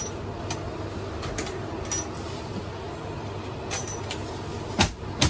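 Side middle berth of a railway sleeper coach being unfolded and lowered: its metal hooks and chains click and clink, then several louder knocks near the end as the berth comes down and settles on its chains, over a steady background hum.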